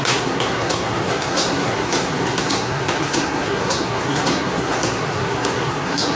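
Playing cards being handled and laid down on a wooden table: irregular light clicks and ticks, about two a second, over a steady faint hiss.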